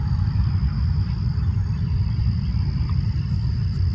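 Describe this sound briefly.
Steady high-pitched insect chorus, one unbroken tone, over a continuous low rumble.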